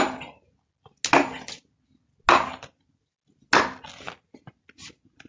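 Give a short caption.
Sledgehammer striking the cast-iron housing of a large electric motor.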